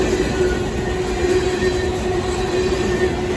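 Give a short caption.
Covered hopper cars of a freight train rolling past close by: steady rolling wheel noise with a continuous squealing tone from the wheels.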